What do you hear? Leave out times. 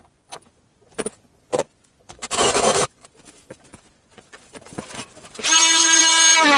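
Cordless power drill running in two bursts.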